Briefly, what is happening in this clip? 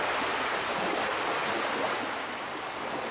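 Sea surf washing in.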